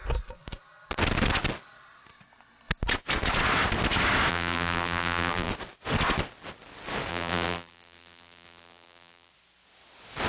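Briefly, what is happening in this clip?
Loud rushing hiss of air flowing through a pressurised spacesuit and its helmet, with knocks and rubbing as the suit moves.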